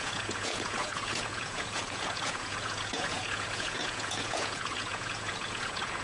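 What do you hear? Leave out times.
Water trickling steadily, with scattered light clicks.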